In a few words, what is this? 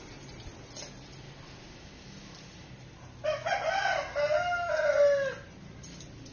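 rooster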